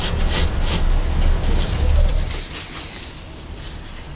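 Pencil scratching short marking strokes on a wooden block, several quick strokes in the first three seconds, fading after that, over a low steady hum.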